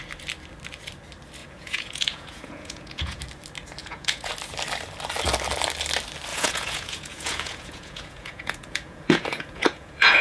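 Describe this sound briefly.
Plastic wrapping crinkling and tearing as a Funko Soda can is unsealed and its figure unpacked by hand.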